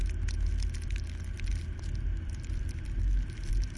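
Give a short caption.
Car driving on a snowy road: a steady low rumble.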